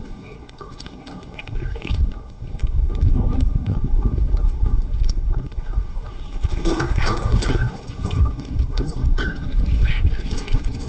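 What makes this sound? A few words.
birds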